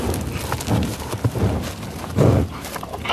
Tall Grass Prairie - Buffalos in the tall-grass prairie in Oklahoma, growling, grunting, sniffing and eating some food
At the end of the day, the buffalos came to eat some food the worker of the park gave to them with his truck. The bisons came really close to us.